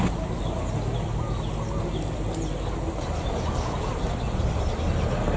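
Outdoor ambience: a steady low rumble with faint, scattered bird chirps over it.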